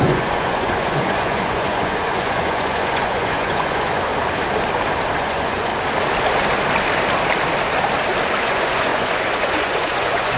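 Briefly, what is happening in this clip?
Yampa River water rushing steadily in a continuous wash.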